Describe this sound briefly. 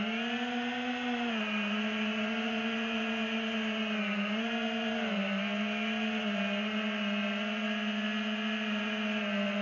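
FPV racing quadcopter's brushless motors and propellers whining steadily, heard from the onboard camera, the pitch stepping up and down with the throttle.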